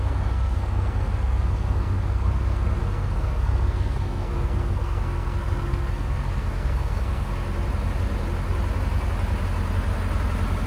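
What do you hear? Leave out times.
Diesel engines of a KiHa 185-series sightseeing railcar idling while the train stands, a steady low drone.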